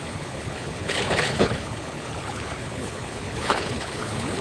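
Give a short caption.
Steady rush of floodwater flowing, with a few splashes in the water.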